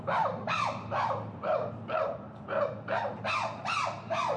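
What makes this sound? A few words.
chimpanzee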